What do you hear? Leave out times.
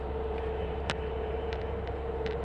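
Diesel railcar idling while it stands at the platform, heard inside the car.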